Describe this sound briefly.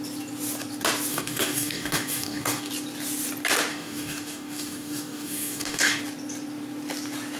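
Tarot cards being handled and laid down: scattered sharp clicks and taps.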